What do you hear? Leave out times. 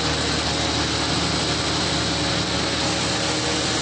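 Electric grain grinding mill running steadily: a low motor hum under a continuous hissing rush of the mill.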